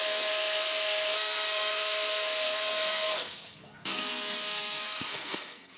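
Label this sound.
electric drill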